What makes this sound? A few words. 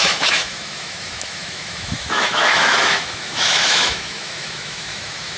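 water jet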